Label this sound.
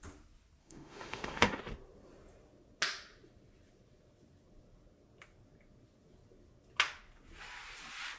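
cloth rubbing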